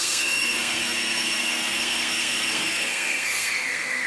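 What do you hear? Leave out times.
Table saw running at speed with no load.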